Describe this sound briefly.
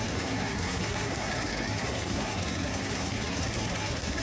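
New Holland CR9060 combine harvesting wheat: engine, threshing works and draper header running in a steady, loud drone.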